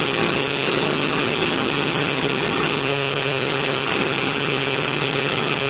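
Small RC plane's electric motor and propeller running at a steady throttle, heard from the onboard camera, with air rushing past.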